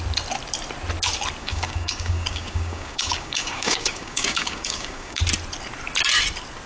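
Irregular light clicks and clacks of metal chopsticks picking through mussel shells in a metal pot.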